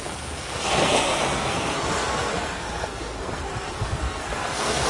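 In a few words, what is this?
sea waves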